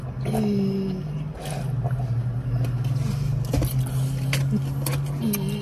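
Closed-mouth humming: a long low steady hum with short wavering higher notes near the start and near the end, and a few sharp clicks.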